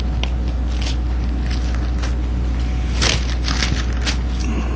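Bible pages being turned: a scattering of short, soft paper rustles, with a louder flurry a little past the middle, over a steady low hum.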